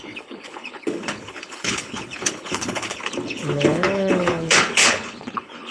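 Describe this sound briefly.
A group of weaner piglets eating from a feed pan: busy, irregular clattering and clicking of snouts and feed against the pan.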